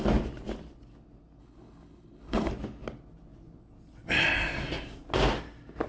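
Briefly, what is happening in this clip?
A small cardboard phone box handled and pulled at by hand as it is worked open: a series of knocks and short scrapes of the tight-fitting cardboard.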